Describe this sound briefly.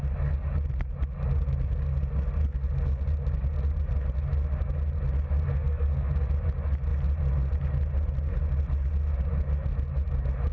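Steady low rumble of wind buffeting the microphone and tyres rolling on asphalt, picked up by a camera mounted on a road bike ridden at about 35 km/h.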